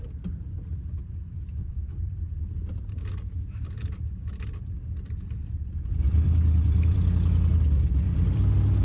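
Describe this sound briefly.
The 1957 Ford Fairlane's 292 Y-block V8 is running under way, heard from inside the cabin.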